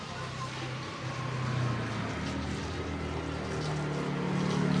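A motor hums steadily while water is sprayed over a car's engine bay. The hum steps up in pitch twice and grows louder near the end.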